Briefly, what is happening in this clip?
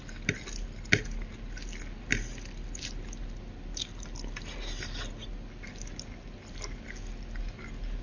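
A person chewing and biting pork curry with rice close to the microphone.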